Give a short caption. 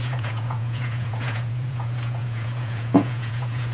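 SPORTPET Catch Me If You Can 2 cat toy running with a steady low motor hum.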